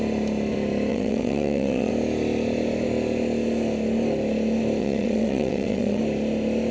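ATV engine running at a steady speed while riding, holding one even pitch with no revving.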